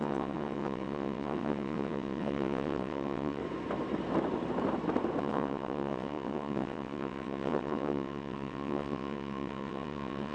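Banger racing car's engine running steadily at low revs, heard from inside the stripped-out cabin as the car drives slowly over dirt.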